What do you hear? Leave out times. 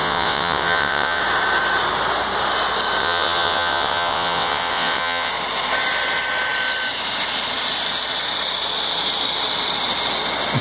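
A model diesel locomotive's sound decoder sounds a Hancock air whistle, as on New Haven diesels: four blasts of one steady tone.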